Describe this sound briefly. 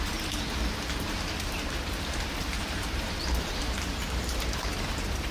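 Steady rain falling on wet asphalt: an even hiss with a few scattered drip taps.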